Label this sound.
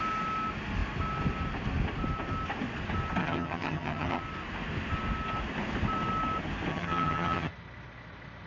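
backup alarm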